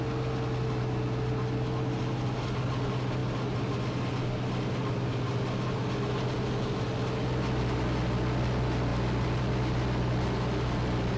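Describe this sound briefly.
Tractor engine and a tractor-driven Çelmak two-row corn silage harvester running steadily while cutting and chopping maize.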